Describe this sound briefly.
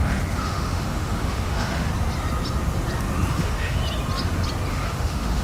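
Goat gnawing at a dead branch: a scatter of small, dry, crisp clicks from the wood and bark, over a steady low wind rumble.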